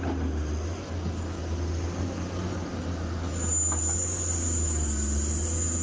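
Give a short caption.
Komatsu PC210 hydraulic excavator's diesel engine running under load with a steady low drone as it loads soil into a dump truck.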